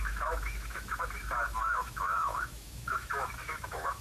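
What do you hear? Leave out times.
An announcer's voice reading an Emergency Alert System tornado warning, thin and tinny as if through a small speaker, over a steady low hum.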